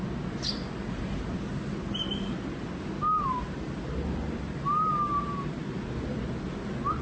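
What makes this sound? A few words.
whistling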